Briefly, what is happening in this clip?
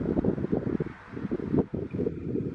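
Wind buffeting the microphone.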